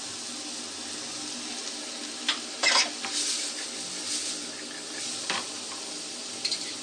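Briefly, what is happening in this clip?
Diced vegetables frying with a steady sizzle in a nonstick pan on a gas stove, with scattered sharp clicks and knocks against the pan.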